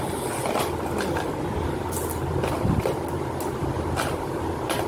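Jewellery and jewellery boxes being handled: a string of light clicks and knocks, about eight in five seconds, over a steady background hum.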